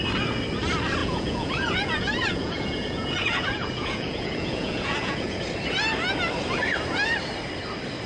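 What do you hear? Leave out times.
Birds calling outdoors: many short chirps.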